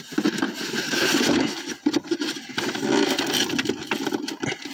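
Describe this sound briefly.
A delivery package being opened by hand.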